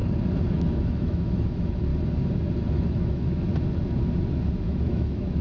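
Steady cabin roar inside a Bombardier CRJ-200 regional jet, heard from a forward window seat during a low-altitude approach: the two rear-mounted GE CF34 turbofans and the airflow over the fuselage, with a faint steady tone on top.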